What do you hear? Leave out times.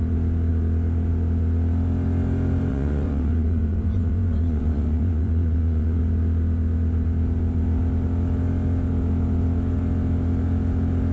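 Vehicle engine running steadily under way on a dirt road, a constant droning hum.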